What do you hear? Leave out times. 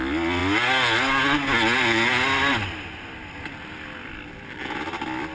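Dirt bike engine heard from on the bike, revving up hard and falling back again and again as the rider opens and shuts the throttle around a motocross track.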